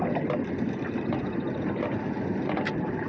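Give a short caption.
Small open fishing boat drifting in a large swell: a steady wash of water and wind, with scattered sharp clicks and knocks from the rods, reels and boat as two anglers fish over the side.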